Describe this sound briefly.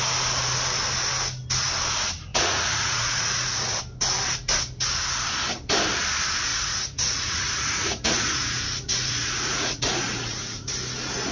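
Air spray gun spraying a clear nano coating onto a headlight lens.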